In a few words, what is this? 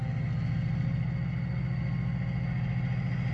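engine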